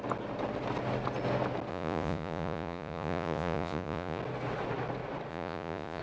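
4x4 vehicle engine running steadily at low speed on a rough, rocky mountain trail, with tyres crunching over rocks and gravel and scattered clicks and knocks from stones and the vehicle.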